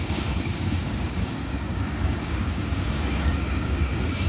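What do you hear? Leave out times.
Freight tank cars of an ethanol unit train rolling past: a steady low rumble of steel wheels on rail, broken by repeated high-pitched wheel squeal.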